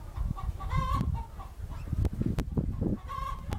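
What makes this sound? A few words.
chicken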